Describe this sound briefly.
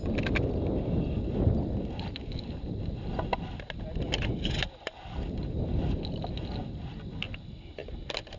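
Wind buffeting an open-air camera microphone: an uneven low rumble that swells and drops throughout. Sharp clicks and knocks break through now and then.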